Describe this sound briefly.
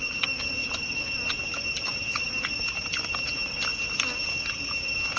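A steady high-pitched drone of forest insects, several unchanging tones, with scattered small clicks and smacks of people chewing and eating.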